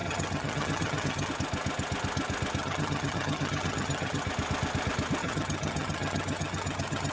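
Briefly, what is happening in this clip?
Small engine of a motorized outrigger boat running steadily under way, with an even, fast pulsing beat.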